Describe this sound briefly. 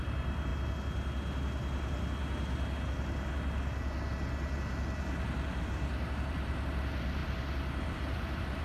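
Helicopter in flight: a loud, steady low rotor and engine drone with a thin, steady high turbine whine over it.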